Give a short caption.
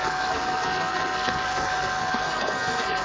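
Steady, dense tramping of a marching army of foot soldiers and horses, with a constant thin high tone running over it.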